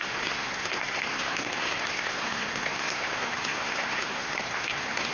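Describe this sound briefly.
Rain dripping into a shallow muddy puddle: a steady hiss of falling water with many small ticks of drops hitting the surface. The drops are heavy enough to raise bubbles on the water.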